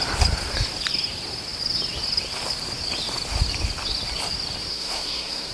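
Steady high-pitched chorus of insects, with a few soft footsteps and rustles through undergrowth.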